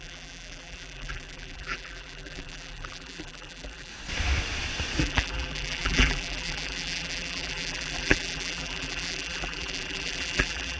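Rushing water of a rocky mountain stream cascading over boulders, faint at first and then steadily louder from about four seconds in, with a few short knocks.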